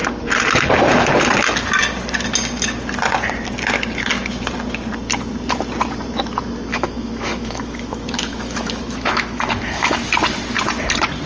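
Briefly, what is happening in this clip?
A dachshund eating dry kibble from a stainless steel bowl: irregular crunching and chewing, with pellets and muzzle now and then clinking against the metal.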